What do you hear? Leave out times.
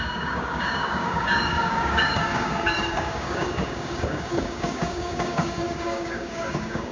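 Amtrak passenger train, an electric locomotive hauling Amfleet coaches, rolling into the station on the near track.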